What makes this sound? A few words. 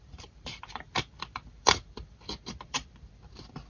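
paper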